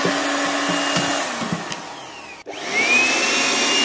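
Jakmister 600 W hand-held electric air blower running: a loud rush of air over a high motor whine. It breaks off briefly about two-thirds of the way in, then starts again, the whine rising as the motor spins up and then holding steady.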